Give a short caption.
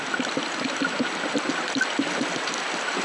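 Underwater sound of a scuba diver breathing through a regulator.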